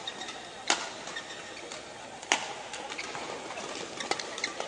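Badminton rackets striking a shuttlecock: two sharp hits about a second and a half apart, then quicker, fainter ticks of play and footwork on the court near the end.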